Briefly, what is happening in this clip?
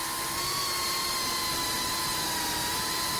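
FPV quadcopter's electric motors and propellers whining steadily, heard close up from the drone's own camera, the pitch wavering a little with the throttle over a hiss of rushing air.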